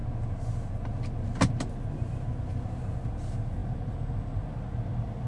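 Nissan Rogue's 2.5-litre four-cylinder engine idling, a steady low hum heard inside the cabin. Two sharp clicks come about one and a half seconds in, a fraction of a second apart.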